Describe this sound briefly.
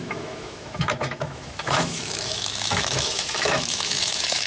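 A few sharp clanks.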